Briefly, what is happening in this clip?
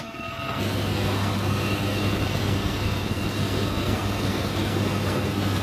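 GAU-18 .50-calibre machine gun (an M2 Browning) firing from a helicopter's open door in five bursts.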